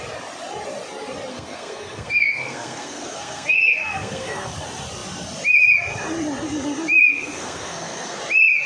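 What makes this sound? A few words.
whistle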